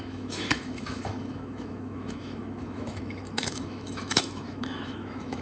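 Glossy trading cards being handled and flipped through by hand, soft card-on-card sliding with a scattering of sharp little clicks, the loudest about halfway through.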